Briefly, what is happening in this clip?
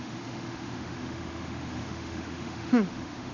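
Steady low outdoor background drone.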